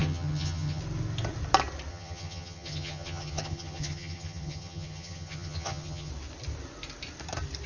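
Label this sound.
deep frying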